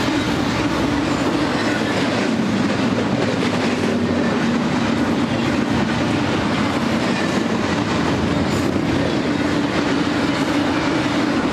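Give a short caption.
Double-stack intermodal container train's well cars rolling past at a steady speed: a continuous loud rumble of steel wheels on rail with scattered clicks and faint high whines gliding up and down here and there.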